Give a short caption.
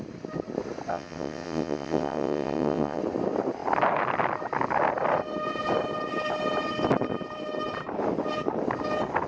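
Wind on the microphone and bicycle tyres rolling on asphalt down a steep street.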